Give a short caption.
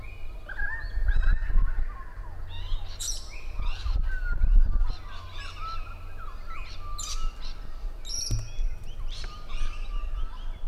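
Several birds calling and chirping in the bush, many short overlapping calls and trills throughout, over a low rumble.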